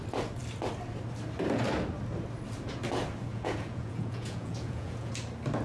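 A black mallet knocking on the back of a long knife blade, driving it down through a large Spanish mackerel's backbone into the cutting board. About eight dull knocks at an uneven pace, some in quick pairs and a short cluster about one and a half seconds in.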